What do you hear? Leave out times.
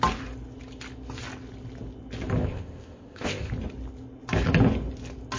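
A spatula stirring and tossing vegetables in a stir-fry pan.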